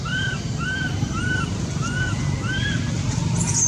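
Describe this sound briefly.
Short arched animal calls.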